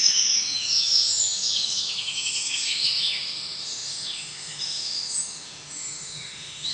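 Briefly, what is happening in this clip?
A chorus of many birds chirping and trilling together, high-pitched.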